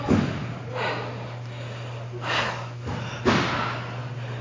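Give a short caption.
Hard breathing of a woman exercising.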